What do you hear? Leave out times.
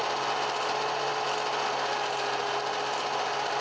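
A small machine running steadily: a constant mid-pitched hum over an even mechanical whirr, with no change in pace.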